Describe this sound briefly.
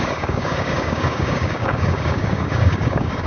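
Motor scooter riding along a street in traffic: steady engine and road noise with wind buffeting the microphone.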